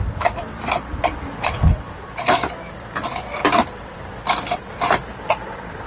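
A run of irregular sharp clicks and light taps, roughly two a second, with a dull thump about one and a half seconds in.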